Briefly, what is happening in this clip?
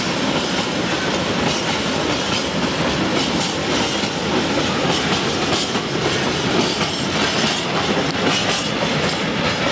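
Freight train of tank wagons passing behind a ČKD class 770 (T669) diesel-electric locomotive, with the engine running and the wagon wheels clattering over the track.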